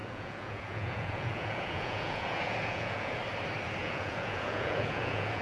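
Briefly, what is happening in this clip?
Twin-engine widebody jet airliner's engines running steadily at high thrust during its takeoff roll down the runway.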